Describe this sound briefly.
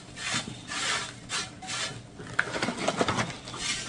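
Freeze-dried rice and soup crumbs pattering and sliding off a metal freeze-dryer tray into a foil bag as the tray is shaken and brushed by hand.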